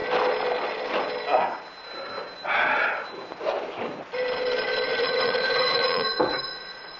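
Landline telephone bell ringing in two rings of about two seconds each, with a short clunk as the second ring stops.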